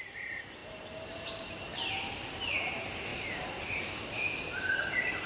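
Nature ambience that fades in from silence: a steady high chorus of insects with birds chirping in short, falling notes over it.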